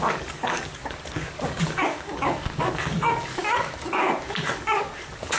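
Week-old Australian Kelpie puppies squeaking and whimpering in quick, short cries, two or three a second, as their mother tends them.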